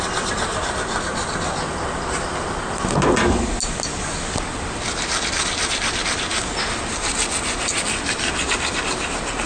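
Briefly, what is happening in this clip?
Manual toothbrush scrubbing teeth with toothpaste, a faint steady brushing.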